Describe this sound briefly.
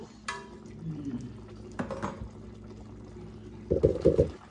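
Thick conch stew (ragout) simmering in a pot.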